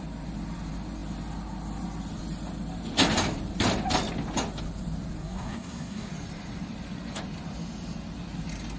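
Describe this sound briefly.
JCB 3DX backhoe loader's diesel engine running steadily as it digs.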